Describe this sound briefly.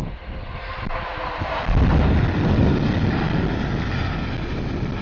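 A train passing at speed.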